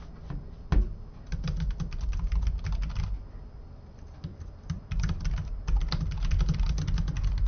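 Typing on a Matias aluminum wireless keyboard for Mac: a couple of lone key clicks, then two bursts of fast typing with a pause of about two seconds between them.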